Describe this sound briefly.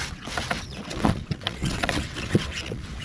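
Water lapping and splashing against the hull of a moving kayak, with wind on the microphone and scattered light knocks and ticks.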